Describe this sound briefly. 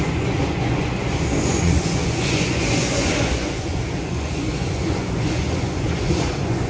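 Inside a Taiwan Railway EMU500 electric commuter train running along the line: a steady rumble from the wheels and running gear.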